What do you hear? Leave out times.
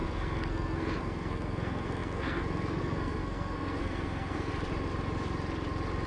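Yamaha Mio automatic scooter's single-cylinder engine running at a steady cruising pace as it rides along.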